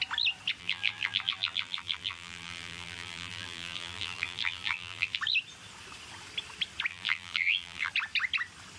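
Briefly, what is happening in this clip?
Cucak koreng songbird singing: fast runs of short, high chirping notes strung into repeated phrases with brief pauses between them.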